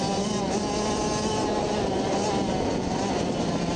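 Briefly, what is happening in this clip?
A Kawasaki KX100 two-stroke dirt bike engine running under throttle at speed, its pitch wavering a little as the throttle changes.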